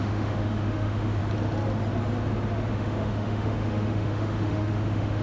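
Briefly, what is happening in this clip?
Diesel engine of a bored-piling drilling rig running steadily with a low hum while the rig hoists its auger, packed with soil, up out of the bore.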